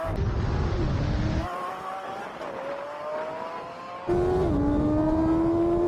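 A Suzuki Hayabusa's inline-four and a Lamborghini supercar's engine accelerate hard in a drag race, in a few short cuts. The engines rev up through the gears, the pitch climbing and dropping back at each shift. From about two-thirds of the way in comes a louder, steadier high engine note from on board the motorcycle, with one drop at a shift.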